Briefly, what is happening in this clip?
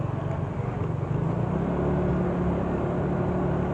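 Motor scooter engine running steadily while riding, heard from the rider's position, with the hiss of tyres on a wet road.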